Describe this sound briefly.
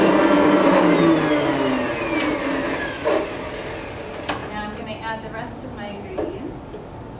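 Countertop blender puréeing roasted tomatoes, jalapeño and garlic into salsa.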